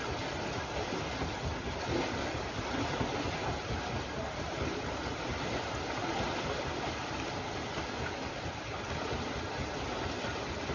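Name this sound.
rushing water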